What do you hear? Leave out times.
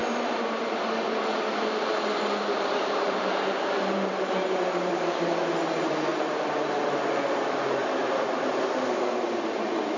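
Moscow metro train running and slowing down: a steady rumble with a motor whine that falls slowly in pitch.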